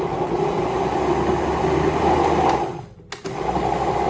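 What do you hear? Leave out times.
Electric countertop blender running, puréeing a pumpkin mixture in its glass jar.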